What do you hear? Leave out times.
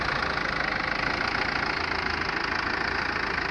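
Ford Transit's 2.5-litre four-cylinder turbo diesel idling steadily, heard with the bonnet open.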